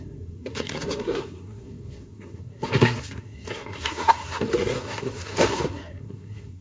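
Paper and packaging being handled and rustled, with a few short knocks.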